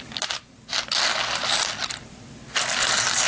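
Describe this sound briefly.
Seashells handled and rubbed together. A few sharp clicks as they tap come first.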